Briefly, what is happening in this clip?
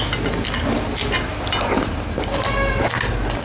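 Close-miked eating: chewing and biting mouthfuls of rice and soup, with a spoon and fork clinking and scraping against the plate and bowl in many sharp clicks.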